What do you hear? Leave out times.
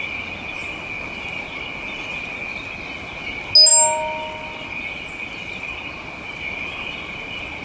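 Steady, high-pitched chorus of insects buzzing.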